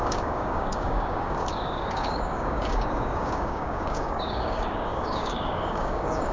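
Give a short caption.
Footsteps on a paved path at an even walking pace, with small birds chirping and singing throughout over a steady low rushing background.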